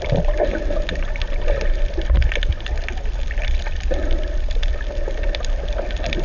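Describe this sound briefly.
Underwater sound picked up by a camera below the surface: muffled water movement and bubbling, with scattered faint clicks and a few soft thumps.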